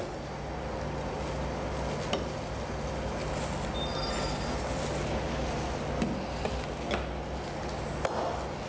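A chef's knife cutting fried tofu and then leafy greens on a plastic cutting board, giving a few irregular knocks of the blade on the board over a steady low background hum.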